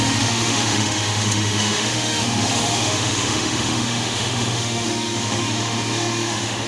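Outboard motor on an inflatable rescue boat running steadily with a low hum as the boat turns tight circles, its propeller churning the water.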